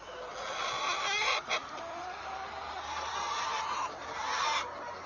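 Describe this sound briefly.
A flock of white laying hens clucking and calling, with several drawn-out rising calls overlapping.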